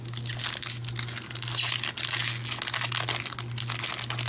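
A foil Pokémon booster pack wrapper being handled and ripped open by hand: crinkling and tearing in a run of sharp crackles, loudest about one and a half to two and a half seconds in.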